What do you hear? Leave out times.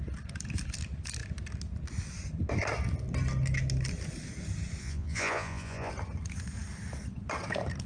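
Aerosol spray paint cans hissing in short bursts.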